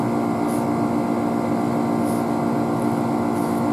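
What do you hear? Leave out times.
A steady electrical or mechanical room hum made of several fixed tones, unchanging throughout. A few faint, brief high scratchy sounds come now and then, fitting a bristle brush stroking paint on the roadway.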